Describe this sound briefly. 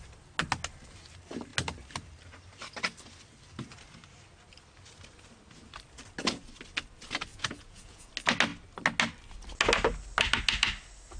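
Irregular taps, knocks and scrapes of hands working wet mud against split-bamboo walls.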